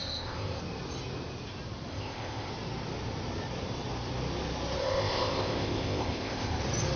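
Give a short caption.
Traffic noise heard from a small motorcycle on the move: its engine running under wind and road noise.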